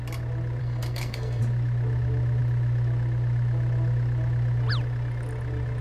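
A steady, low engine drone, like a large vehicle's engine running, starts suddenly and holds evenly throughout.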